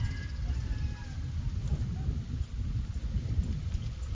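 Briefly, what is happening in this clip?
Wind buffeting the microphone in an open field, a loud, uneven low rumble throughout.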